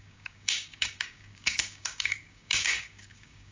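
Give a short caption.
A series of sharp clicks and taps.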